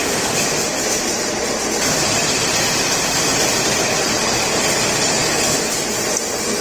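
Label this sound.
mesh weaving machine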